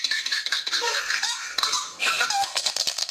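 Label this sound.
baby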